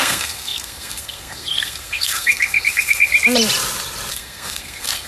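Rustling and splashing of gloved hands pulling water celery out of a shallow muddy ditch, with a bird's quick trill of about nine notes in the middle.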